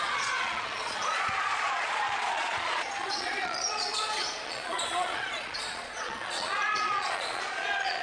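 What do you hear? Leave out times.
Live basketball game sound in a gymnasium: a ball bouncing on the hardwood court and short sneaker squeaks over continuous crowd chatter, all echoing in the hall.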